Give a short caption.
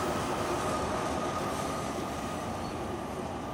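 Freight train of steel-coil cars rolling past, the wheels clattering over the rails.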